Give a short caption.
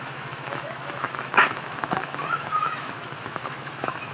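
Rain falling on wet pavement and surfaces.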